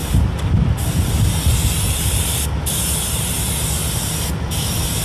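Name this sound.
spray gun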